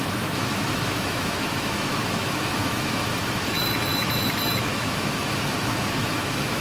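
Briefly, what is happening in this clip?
Innova 5610 scan tool beeping as its buttons are pressed to scroll through the menus: about fifteen short high beeps spread out.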